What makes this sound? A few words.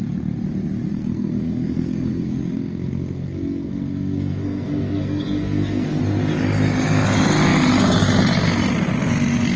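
go-kart engine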